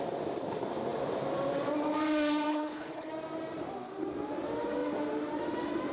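Racing car engines running at high revs, one sweeping past about two and a half seconds in, followed by a steadier engine note.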